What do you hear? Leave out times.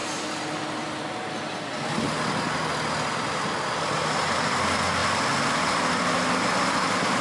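Diesel railcar train (KTR 8000 series) pulling away from the platform.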